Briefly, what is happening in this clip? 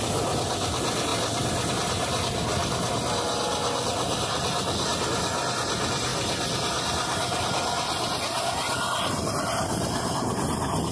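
Train running along the track: a steady rushing noise of wheels on rails.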